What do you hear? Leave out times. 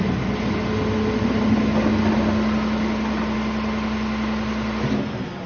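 CCC Wittke manual side-loader garbage truck.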